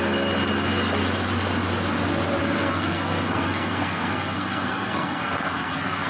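Motor vehicle running along a road, heard from on board: a steady low engine hum under road noise, with scattered small clicks and rattles. A higher engine note fades out about a second in.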